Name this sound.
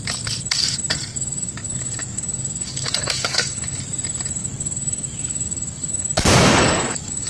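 toy gun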